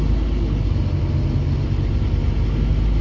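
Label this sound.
bus engine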